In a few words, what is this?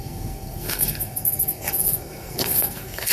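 rustling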